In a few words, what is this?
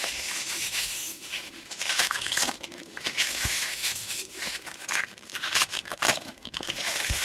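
foil wrapper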